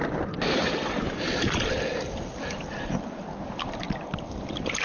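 Shallow seawater sloshing and splashing in a rock pool as hands move among kelp, with a few small knocks.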